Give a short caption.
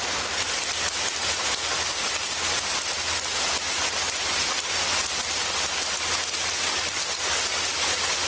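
Heavy rain falling steadily, an even, unbroken hiss with no gaps or thunder claps.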